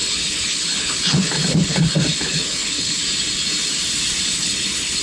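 Steady hiss of compressed air filling a front tractor tire while its bead seats on the rim, with a quick run of four or five short, sharp sounds about a second in.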